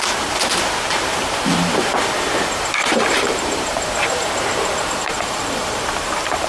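Sparse faint clicks and light knocks in a quiet room, the sharpest about three and five seconds in, with a faint high-pitched pulsing tone through the second half.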